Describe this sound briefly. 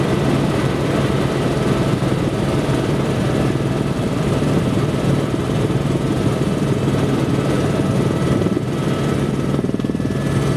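Helicopter in flight heard from inside the cabin: a loud, steady drone of engine and rotors with a constant hum.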